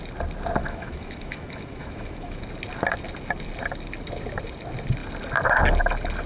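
Underwater recording: a faint crackling hiss with scattered clicks and knocks, and a louder cluster of clicks about five and a half seconds in.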